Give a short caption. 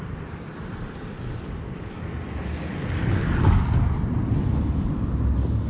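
Aerosol spray paint can hissing in short on-off bursts as it paints a wall, over the low rumble of passing motor traffic.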